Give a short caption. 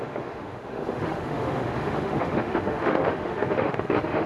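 A vehicle driving along a dirt road, its running noise mixed with wind buffeting the microphone.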